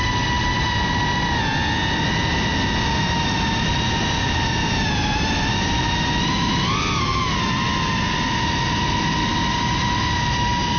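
GEPRC CineLog35 FPV cinewhoop drone in flight, its brushless motors and ducted propellers making a steady high whine over a rush of air. The pitch dips slightly a few times and rises briefly about two-thirds of the way through as the throttle changes.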